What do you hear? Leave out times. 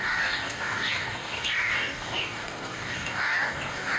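Crows cawing.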